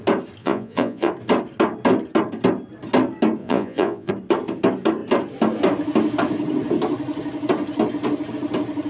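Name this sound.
paint stirring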